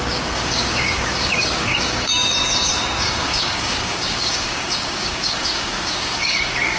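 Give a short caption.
Birds chirping over a steady low rumble.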